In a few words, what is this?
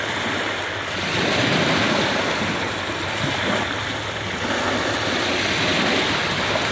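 ocean waves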